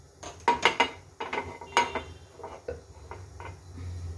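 Metal appe (paniyaram) pan clanking against the gas stove's pan supports as it is set on the burner: several sharp, ringing knocks in the first two seconds, then lighter taps.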